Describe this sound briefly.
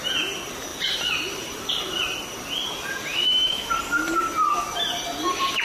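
Wild birds singing.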